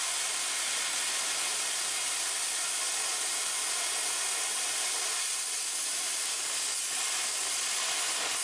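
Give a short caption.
Oxy-fuel cutting torch on a circle-cutter attachment hissing steadily as it cuts through steel plate.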